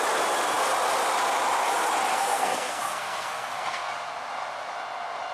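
Kintetsu electric train passing close by, its wheels running and clattering over the rails. The sound then fades steadily from about halfway through as the train moves away.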